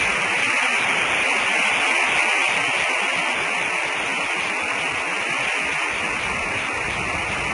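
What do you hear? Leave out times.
Steady hiss of static with a constant high-pitched band in it, and no bird calls standing out.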